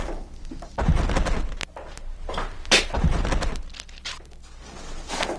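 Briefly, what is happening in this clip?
Footsteps and scattered thuds of people moving on a hard floor as a man rises from his chair and walks.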